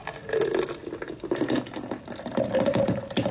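Blended melon purée pouring and splashing into the metal bowl of an ice cream maker, with drips and a scatter of light clicks.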